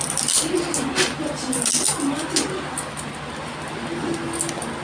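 Roasted fox nuts (phool makhana) crackling as they are crushed between fingers on a steel tray: several crisp snaps over the first three seconds, and one more near the end.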